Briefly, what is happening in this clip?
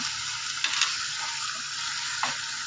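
A metal spoon stirring sliced green chillies in an aluminium pressure cooker, knocking and scraping against the pot over a steady sizzle of frying.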